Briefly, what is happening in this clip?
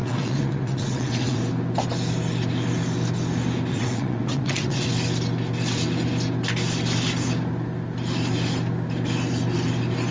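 Irregular rubbing and scratching strokes of a drawing tool across a large sheet of paper, over a steady low electrical hum.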